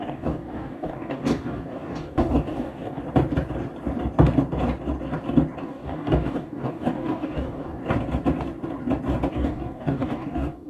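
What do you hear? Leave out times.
Whirlpool FreshCare+ front-loading washing machine tumbling its wash load: the drum turns with a low rumble while the wet laundry and water slosh and thud irregularly.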